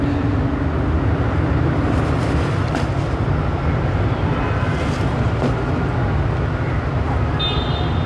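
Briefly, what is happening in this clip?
Steady urban traffic noise.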